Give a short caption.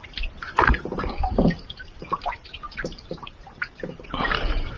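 Canoe paddle strokes in calm water: the blade dipping and pulling.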